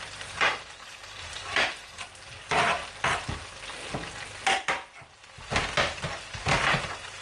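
Chef's knife slicing onions on a cutting board, a sharp chop about once a second, over the steady sizzle of beef browning in a frying pan.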